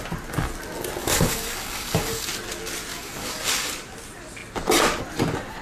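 Cardboard trading-card hobby box being handled and opened, with soft scuffs of cardboard and foil packs and two sharp knocks or rips, the louder one about four and a half seconds in.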